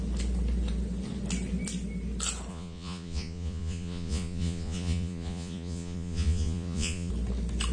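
Hand-eating sounds: fingers mixing rice and curry on a plate and mouth chewing, heard as scattered short clicks and smacks at irregular intervals, over a steady low hum.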